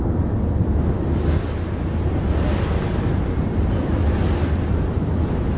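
Wind buffeting the microphone over river water: a steady low rumble with a hiss that swells and fades every second or so.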